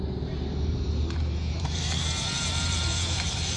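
Small electric motor of a battery-powered toy bubble gun whirring steadily, with a faint higher whine joining about halfway through.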